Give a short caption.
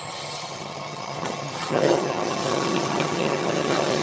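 Running noise inside a JR West 227 series electric train pulling away from a station.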